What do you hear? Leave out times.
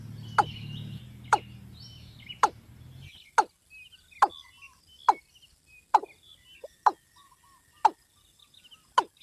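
Watercock calling.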